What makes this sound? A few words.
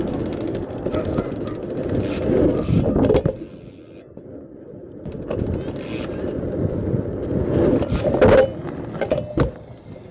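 BMX bike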